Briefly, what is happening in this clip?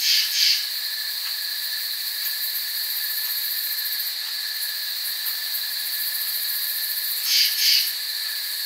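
Night insect chorus: a steady high-pitched drone.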